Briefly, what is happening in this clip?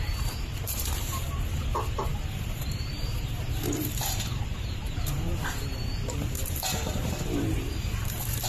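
Chickens clucking in the background.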